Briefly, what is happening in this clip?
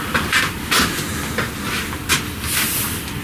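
A few faint, irregular footsteps on a hard floor, with light knocks from handling the rod and line.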